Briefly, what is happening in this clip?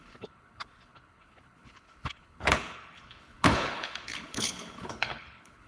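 Sharp metallic clicks and clacks of steel bolts and hand tools being handled on a transfer case, as sealer-coated through-bolts are started into the housing.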